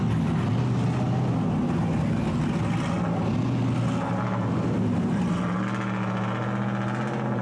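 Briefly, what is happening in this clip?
Engines of lifted mud trucks revving up and down as they drive through deep floodwater one after another, their big tyres churning and throwing water.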